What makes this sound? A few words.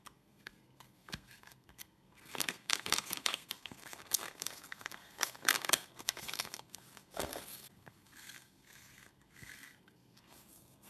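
paper wrapping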